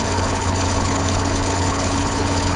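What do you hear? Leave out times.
Steady hiss with a constant electrical hum and a few faint whining tones: the background noise of the recording setup.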